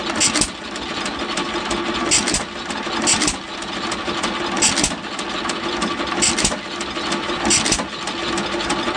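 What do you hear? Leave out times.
Arco hit-and-miss gas engine running under load, belted to a Straub grist mill grinding corn.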